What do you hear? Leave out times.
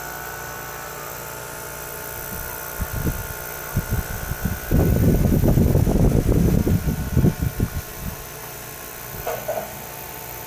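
A refrigerator's hermetic compressor and evaporator fan running on a bench wiring test, a steady hum with a constant whine, all components powered and working.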